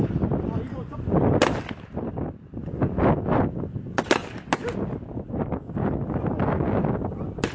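Six sharp pistol shots: one about one and a half seconds in, a quick group of three around four seconds, and two close together near the end, over low wind buffeting on the microphone.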